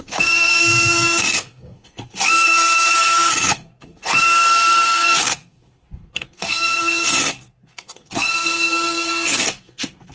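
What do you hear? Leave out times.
Cordless drill-driver running bolts into the oil pan flange of a BMW N47 engine.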